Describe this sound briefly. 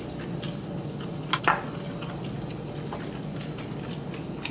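Light clicks and taps of chopsticks and a small cup during eating, a few louder ticks among them, over a steady low room hum.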